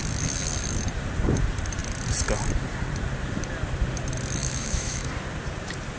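Spinning reel clicking and whirring while a hooked trout is played on a bent rod, the high clicking strongest in the first second and again about four to five seconds in. A low rumble of wind and water on the action-camera microphone runs under it.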